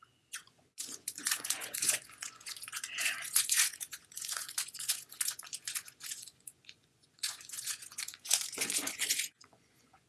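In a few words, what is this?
crunching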